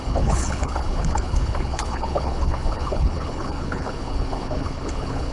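Steady low rumble of wind and water around a bass boat on the river, with a faint steady hum and scattered light clicks of a casting reel being worked.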